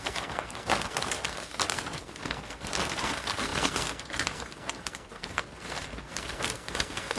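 Stiff brown kraft paper wrapping rustling and crinkling in irregular bursts as it is handled and pulled open by hand.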